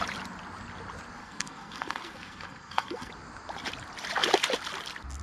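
A hooked rainbow trout thrashing at the water's surface against the bank, splashing in several short bursts, the loudest near the end.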